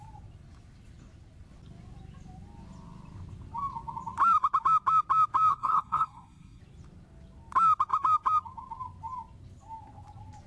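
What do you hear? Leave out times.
Zebra dove (perkutut) cooing.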